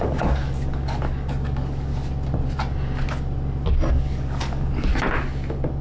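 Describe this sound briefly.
Claw hammer knocking on the metal duct at a floor vent opening.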